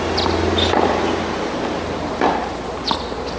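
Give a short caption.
Tennis balls being hit by rackets and bouncing on a hard court during a baseline rally.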